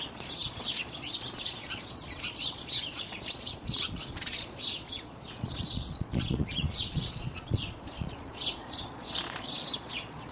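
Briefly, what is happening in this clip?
House sparrows chirping in a steady, busy chatter of short chirps, with wingbeats as birds fly on and off a seed feeder.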